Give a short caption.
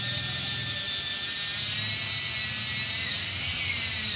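Power saw running steadily: a loud motor with a high whine that dips and rises as its speed changes, over a low rumble.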